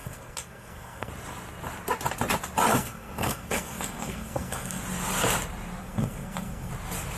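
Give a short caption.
Cardboard carton being cut open and unpacked by hand: scattered short scrapes, taps and rustles as the plastic packing strap and tape are cut and the flaps are pulled back.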